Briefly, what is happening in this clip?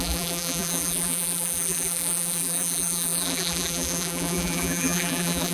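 Forest evening ambience.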